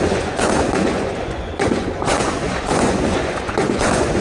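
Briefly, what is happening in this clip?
A 100-shot, 500 g firework cake fires shot after shot.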